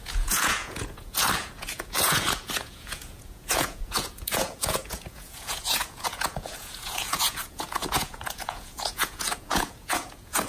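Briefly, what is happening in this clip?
Glossy slime being stretched, pulled apart and dropped into a glass tray.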